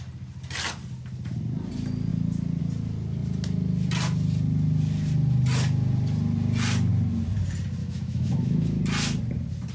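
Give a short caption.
Construction-site noise.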